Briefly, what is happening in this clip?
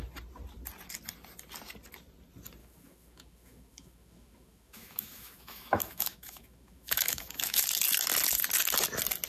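A foil trading-card pack wrapper being torn open and crinkled by hand.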